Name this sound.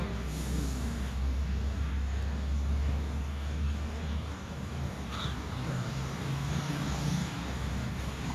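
traffic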